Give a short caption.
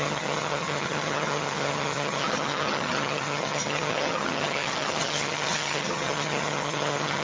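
Hitachi tracked excavator's diesel engine running steadily under load while its demolition grapple works the building, with occasional knocks and crunches of breaking masonry.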